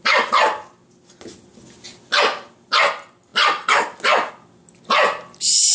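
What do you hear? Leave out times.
Scottish Terrier puppy barking at its own reflection in a mirror, taking it for another puppy: about nine short, sharp barks, some in quick pairs.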